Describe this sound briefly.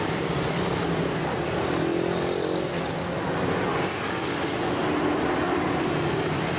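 A parked bus's engine runs steadily, with a steady rushing noise over it.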